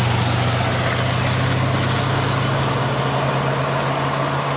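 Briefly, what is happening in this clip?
Car engine running under load as cars take a hairpin and drive off up the road.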